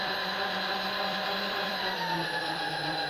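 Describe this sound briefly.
Mill-drill table power feed's motor and gear train whining steadily as it drives the table.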